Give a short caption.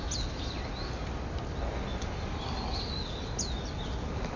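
A mixed flock of small songbirds calling in the undergrowth: many short, thin, high chirps and call notes, often overlapping, scattered through the whole stretch over a steady low background noise.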